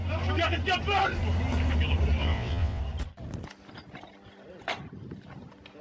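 Men's voices, heard unclearly, over a steady low rumble; the sound cuts off about three seconds in. What follows is quieter scattered clicking, with one sharp knock about four and a half seconds in.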